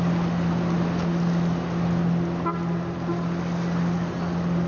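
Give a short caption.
Steady low drone of the passing general cargo ship Alaskaborg's engine, over a constant rushing noise.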